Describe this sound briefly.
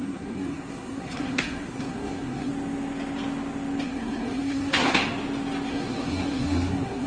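Car ferry berthing at its vehicle ramp.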